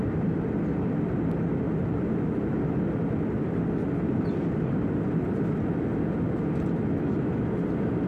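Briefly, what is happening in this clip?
Steady cabin noise of a jet airliner in cruise: an even, unbroken rumble of engines and rushing air heard from a window seat inside the cabin.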